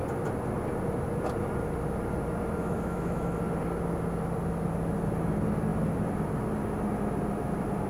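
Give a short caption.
A truck's diesel engine running steadily at cruising speed under road and tyre noise, heard inside the cab.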